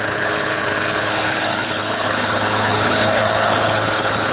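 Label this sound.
outboard motor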